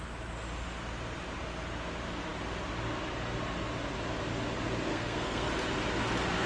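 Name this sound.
track machine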